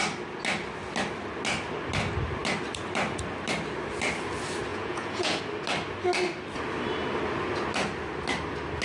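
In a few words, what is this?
toddler knocking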